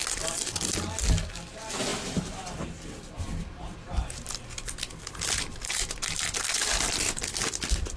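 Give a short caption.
Foil wrappers of trading-card packs crinkling and tearing as they are ripped open by hand.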